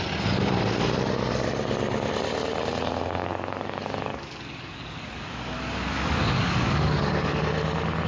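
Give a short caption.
Diesel semi-truck with an open-pipe exhaust pulling away through the gears.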